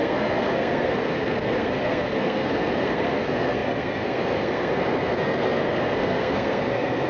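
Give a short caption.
Motorcycle riding at a steady speed: engine and wind rushing together in one loud, unbroken noise, with a faint high steady whine.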